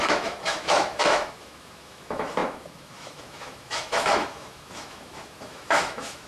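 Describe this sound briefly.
Kittens playing on a bare wooden floor and in a cardboard box: irregular bursts of rustling, scrabbling and knocking, with short lulls between.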